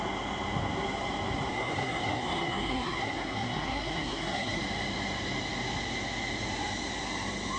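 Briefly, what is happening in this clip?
JR East 701 series 5500 sub-series electric train rolling slowly into a station: a steady rumble of wheels on rail under several steady, high-pitched whining tones.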